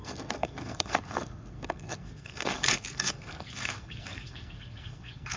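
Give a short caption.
Scissors snipping and crackling among leaves and soil in a plant pot, a close run of sharp clicks and rustles.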